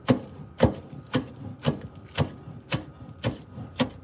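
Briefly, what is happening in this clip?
Chinese cleaver chopping green onions on a wooden cutting board.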